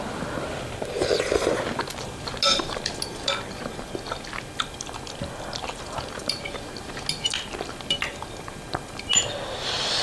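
Mouth-chewing sounds of eating noodles, with a metal fork clicking and scraping against a glass bowl. Scattered sharp clicks run through it, the loudest about two seconds in.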